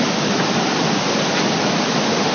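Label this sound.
stream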